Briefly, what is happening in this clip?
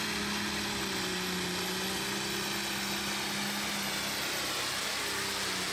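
Case IH MX135 super stock pulling tractor's diesel engine running flat out under load against the sled, with a high steady whine over the engine note.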